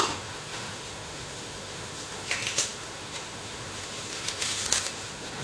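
Eating utensils, a spoon and chopsticks, clicking against dishes and the pan: a few scattered light clicks, and a louder half-second clatter near the end.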